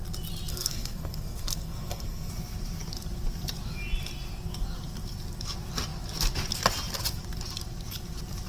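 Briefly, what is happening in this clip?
Close-up chewing of crispy fried chicken: irregular crunches and crackles of the breading, clustered in louder bursts a few times, over a steady low background hum.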